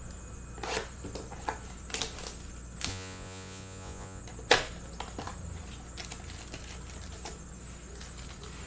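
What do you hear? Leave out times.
Scattered crinkles, rips and taps of football trading-card packs and blaster-box packaging being opened and the cards handled.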